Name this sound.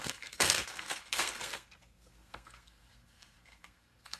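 plastic bag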